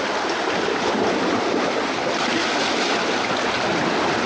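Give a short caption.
Small waves washing and splashing against sandstone rock ledges at the water's edge: a steady wash of water.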